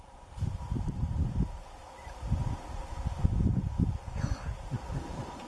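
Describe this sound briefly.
Wind buffeting the microphone in irregular low rumbling gusts, over a faint steady hum.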